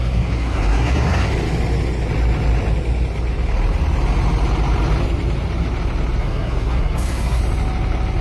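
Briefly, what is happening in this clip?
Hyundai tracked excavator's diesel engine running steadily as it digs.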